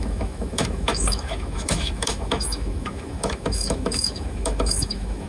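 A dozen or so sharp, irregularly spaced clicks and taps, faint, over a low hum.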